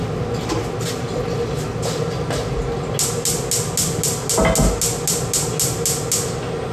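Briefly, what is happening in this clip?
Kitchen sounds over a steady hum.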